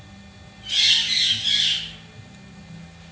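Indian ringneck parakeet giving two harsh squawks: a short one at the start, and a longer one about a second in that lasts just over a second.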